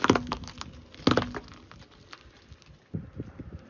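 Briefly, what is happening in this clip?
Car tyre rolling over and crushing cucumbers on concrete: a series of sharp, wet crunching cracks in two runs.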